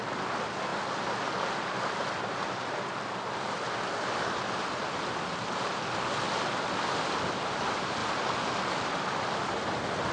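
Steady rush of wind and water on a sailboat under way, with wind buffeting the microphone over the wash of water along the hull.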